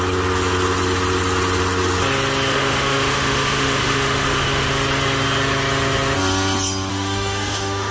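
Brush cutter engine running steadily, driving a belt-driven high-pressure sprayer pump and cutting grass. The engine note steps up in pitch about two seconds in and drops back about six and a half seconds in.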